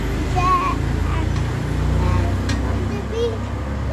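A young girl's voice in a few short, wavering sung or called-out snatches, over a steady low rumble.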